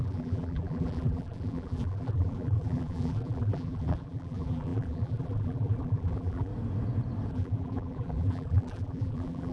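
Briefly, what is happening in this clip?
VW CrossPolo diesel with 7-speed DSG gearbox heard from inside the cabin while driving: a steady low hum of engine and tyres.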